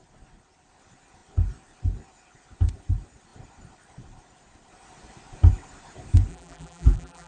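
A series of about eight low, dull thumps in loose pairs, with quiet gaps between them.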